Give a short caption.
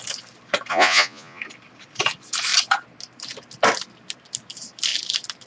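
Irregular crinkling and crackling of a plastic wrapper and card sleeves as a pack of football trading cards is torn open and the cards handled, in quick sharp bursts that come and go.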